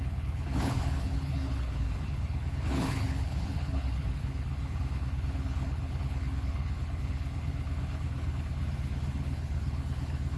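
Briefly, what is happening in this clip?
Stock 2017 Yamaha SCR950's air-cooled V-twin running steadily at idle just after starting.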